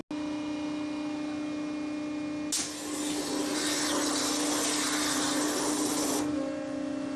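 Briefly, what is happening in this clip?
Abrasive waterjet cutter (a 60,000 PSI unit) running, with a steady hum.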